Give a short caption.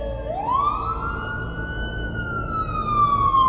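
A wailing siren that climbs quickly.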